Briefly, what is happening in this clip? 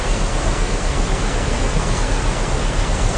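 Waterfall rushing steadily: an even, dense water noise across the range with a heavy deep rumble underneath.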